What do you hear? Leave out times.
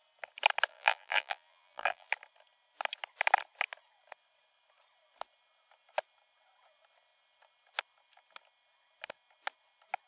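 Typing on a computer keyboard.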